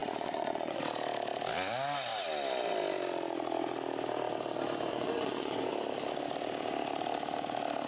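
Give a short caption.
Two-stroke chainsaw cutting through a coconut palm trunk.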